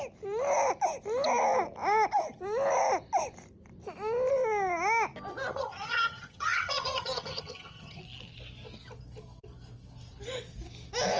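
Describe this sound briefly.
Babies laughing in repeated spells of short, high giggles that rise and fall in pitch.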